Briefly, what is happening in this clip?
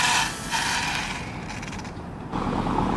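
Traxxas Slash short-course RC truck with a brushless Castle Creations SCT motor on a 2-cell battery speeding along the brick pavers, its motor and drivetrain whining and rattling as it passes.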